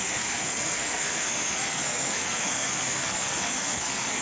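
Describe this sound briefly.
Water spilling down an artificial rock waterfall: a steady, even rush of falling water.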